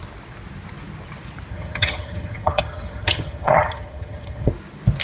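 Plastic paint jars being handled and set down on a craft mat: a few scattered knocks and clicks, the loudest a little past halfway through.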